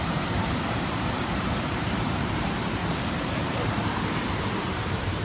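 Steady rush of water over river waterfalls, an even, unbroken noise.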